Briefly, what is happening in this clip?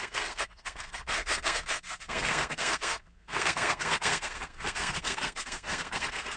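Loose plastic Lego bricks rattling and clattering as hands rake and stir through a plastic storage tub full of them, in long stretches broken by short pauses.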